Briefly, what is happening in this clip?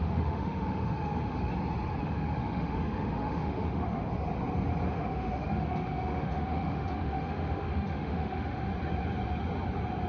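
MTR Tung Chung line CAF train running at speed, heard from inside the carriage in a tunnel: a steady rumble of wheels on rail with a whining tone that slowly falls in pitch.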